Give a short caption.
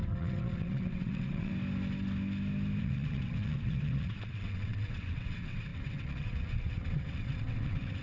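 Historic racing saloon car's engine at racing speed, from a bonnet-mounted onboard camera, revving up through the gears.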